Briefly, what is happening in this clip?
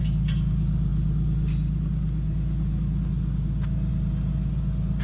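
Engine of a 1989 Ford-chassis church bus idling: a steady low rumble with a fast, even flutter. A few light clicks and clinks sound over it.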